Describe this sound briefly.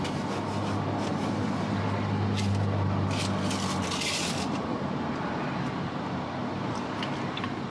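Car interior noise: the engine running with a steady low hum, joined by scattered clicks and rustling.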